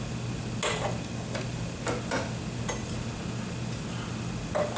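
Sharp metal clicks and knocks of the brass neck of a Levante bass saxophone being handled and fitted onto the body, about half a dozen in all: the loudest about a second in, then close pairs just after two seconds and near the end, over a steady low hum.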